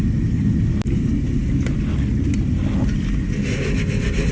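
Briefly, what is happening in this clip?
Steel wool scrubbing the pressed-steel body of a Honda EX5, wet with paint remover, in quick scratchy strokes.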